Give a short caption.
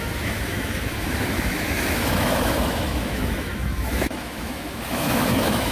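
Small waves breaking and washing up a sandy shore.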